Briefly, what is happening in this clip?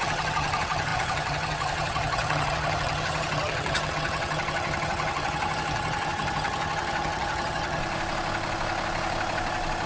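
Ram 2500 pickup's engine running steadily at low revs as the truck crawls over rock.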